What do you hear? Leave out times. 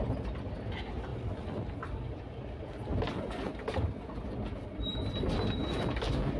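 Mahindra Bolero pickup's cab on the move: steady engine and road rumble with frequent rattles and clunks from the cab and load bed.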